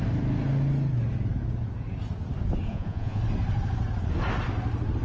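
Street traffic: a motor vehicle's engine running with a steady low hum, and a brief hiss about four and a half seconds in.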